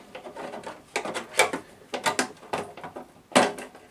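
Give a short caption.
Hands handling a clear, unpainted polycarbonate RC car body, giving irregular plastic clicks and crackles.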